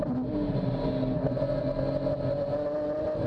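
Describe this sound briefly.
Modified BMW S54 straight-six race engine heard from inside the car's cabin, running hard with its pitch dipping and rising as the car slows for a corner and accelerates out again.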